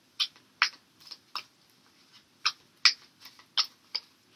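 Tarot cards being handled and drawn from the deck: about ten light, sharp clicks at uneven intervals, with a short pause near the middle.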